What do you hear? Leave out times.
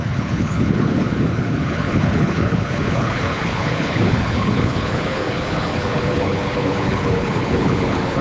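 Chiltern Railways Class 172 diesel multiple unit emerging from a tunnel and running close past along the platform: underfloor diesel engine and wheels on rail.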